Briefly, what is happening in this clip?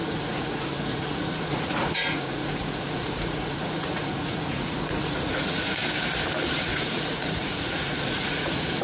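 Diced onions sizzling as they sauté in a pan, with a wooden spatula scraping and tapping against the pan as they are stirred.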